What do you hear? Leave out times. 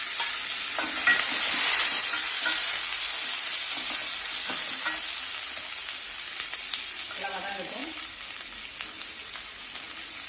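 Sliced onions, green chilli and curry leaves sizzling in hot groundnut oil in a stainless steel kadai, with a few scrapes from a wooden spatula stirring them.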